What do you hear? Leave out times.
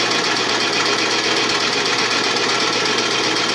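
Film projector running, a steady mechanical clatter that does not change.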